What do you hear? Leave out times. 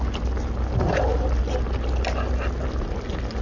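Broth being ladled and poured back over fish in a pan, with a few short clinks of the ladle against the pan, over a steady low rumble.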